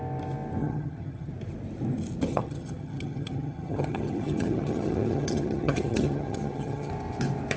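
Tarot cards being shuffled and drawn from the deck by hand: scattered soft clicks and rubbing, busier in the second half, over a low steady hum.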